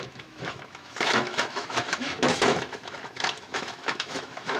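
A plastic package of frozen mussels being handled: crinkling and crackling in a run of sharp rustles, loudest about a second in and again past the middle.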